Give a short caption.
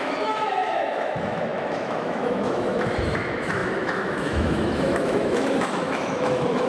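Table tennis balls clicking on bats and the table in quick knocks, some with a short ringing ping. Under them runs the steady chatter of a large, echoing sports hall.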